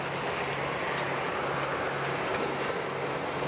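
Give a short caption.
Kiesel KMC 600 high-reach demolition excavator, with a six-cylinder Isuzu diesel, running steadily under load as its demolition tool crushes brick and concrete. Rubble cracks and falls as it works.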